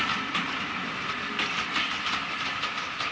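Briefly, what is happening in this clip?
A steam-hauled train of coaches running away, its wheels clicking over the rail joints.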